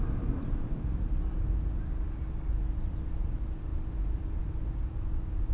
An intense knot point of railway traffic. trams and different types of trains passing by in different speeds.
soundmap nrw - social ambiences and topographic field recordings
22 September 2009